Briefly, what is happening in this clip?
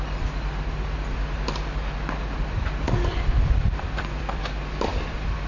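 Tennis rally: sharp pops of the ball struck by rackets and bouncing on the court.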